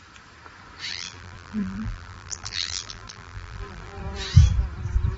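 A songbird singing faint, short, high phrases that fall in pitch, four of them about a second and a half apart. A low rumble comes in near the end.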